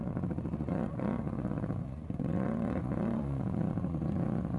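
ATV (four-wheeler) engine revving up and down several times, with a short drop a little past halfway, as its wheels spin in wet sand and mud. The machine is stuck and being pushed out.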